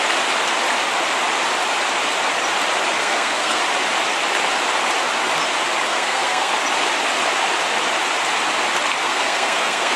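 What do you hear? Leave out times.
River water rushing steadily over shallow riffles.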